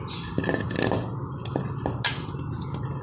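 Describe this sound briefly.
Raw potato pieces being pushed off a plate into a clay pot of curry gravy.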